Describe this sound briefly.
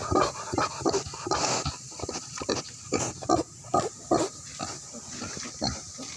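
Native pigs, a sow with her piglets, grunting over and over in short, irregular sounds while they forage in leaf litter, with a steady high hiss underneath.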